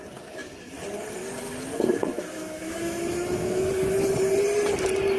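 Whine of a small electric ride-on's motor, its pitch climbing slowly as it speeds up and easing off slightly near the end. A knock comes about one and a half seconds in.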